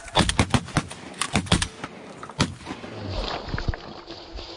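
A rapid volley of shotgun shots from several guns: about eight sharp cracks within the first two seconds, some overlapping, then a single shot about halfway through.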